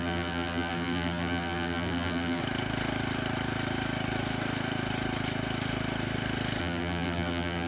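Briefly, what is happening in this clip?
Planet Jr tractor engine running steadily as the tractor pulls finger weeders down a crop row.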